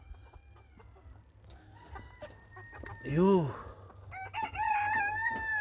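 A bantam rooster crowing: one long, high crow that starts about four seconds in and is still going at the end. About a second before it comes a short, loud call that rises and falls in pitch.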